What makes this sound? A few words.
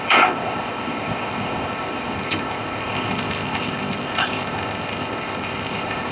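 spoon and pan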